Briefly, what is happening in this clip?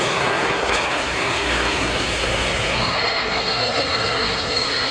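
Aircraft engine noise from several planes in turn.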